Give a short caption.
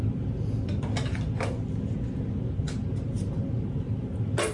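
A few light clinks and taps of hard objects being handled and set down on a hard surface.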